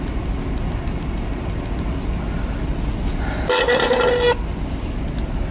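White gel pen tip tapping dots onto drawing paper in quick, faint, irregular ticks while stippling. About three and a half seconds in, a short, steady-pitched toot sounds for under a second, louder than the tapping.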